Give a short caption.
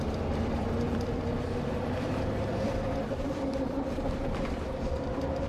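Engine and road noise heard from inside a moving van: a steady low rumble, with a whine that slowly rises in pitch as the van gathers speed.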